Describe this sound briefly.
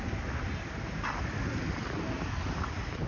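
City street ambience: a steady rumble of road traffic.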